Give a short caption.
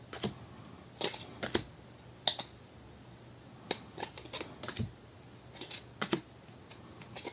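Tarot cards being turned over and set down one at a time, as the deck is counted card by card.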